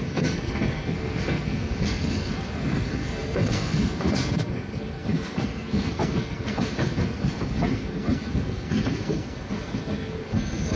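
Passenger train running on the rails, its wheels clattering irregularly over rail joints over a steady rumble of the running gear, heard at an open coach door.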